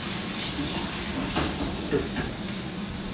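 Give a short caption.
Chicken frying in a pan, sizzling steadily, with a few sharp knocks as pans and utensils are handled at the stove.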